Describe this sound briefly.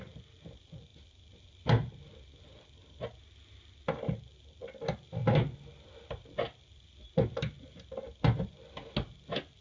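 Crescent wrench tightening the valve-stem nuts on a two-handle Delta bathroom faucet: irregular metal clicks and knocks as the wrench is set on a nut, turned a little and reset again and again.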